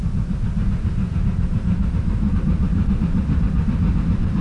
Krugersdorp, South Africa - Steam Locomotive
A steam locomotive pulling passenger coaches on a day outing to the Magaliesberg. Behringer B5 with Omni capsules on a Jecklin Disc to SD702